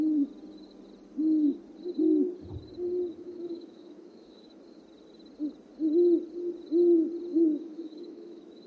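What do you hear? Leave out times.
Owl hooting.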